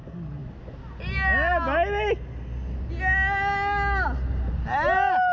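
Riders on a slingshot ride whooping in three long, high-pitched cries, the middle one held on a steady pitch, over a low wind rumble on the microphone.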